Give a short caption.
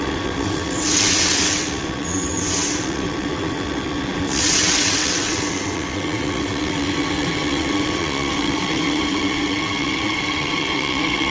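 A Z 50000 (Francilien) electric multiple unit pulling out and accelerating away.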